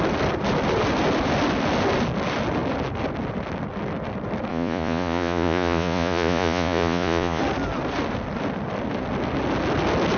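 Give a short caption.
Steady wind blasting the microphone of a rider on the Tennessee Tornado steel roller coaster, mixed with the noise of the train running fast along its track.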